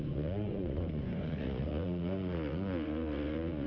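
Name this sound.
motorcycle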